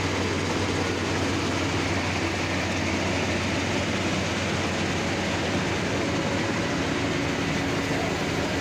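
Kubota DC35 rice combine harvester running close by, its diesel engine and threshing machinery making a loud, steady mechanical din with a low hum and a faint whine, as the machine drives into standing rice to start cutting.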